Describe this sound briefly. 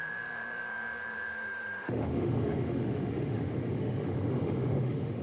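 Westinghouse J34 turbojet of a McDonnell F2H Banshee being started.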